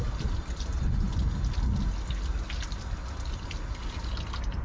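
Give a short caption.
Water running from a fountain tap and splashing as hands are rinsed under it, with a few dull low thumps along the way.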